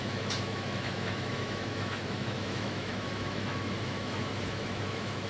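Whirlpool WFO3P33DLXUK dishwasher running near the end of its cycle: a steady low motor hum with a faint thin whine above it. Two light clicks, one early and one near the end.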